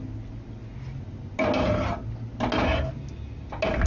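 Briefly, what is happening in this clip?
Metal spoon stirring thick fesenjoon stew, scraping against the bottom and sides of the pot in repeated strokes.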